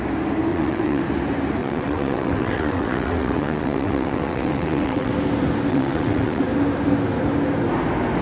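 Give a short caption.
Steady road traffic noise from a wide multi-lane city street: the continuous rush of passing cars.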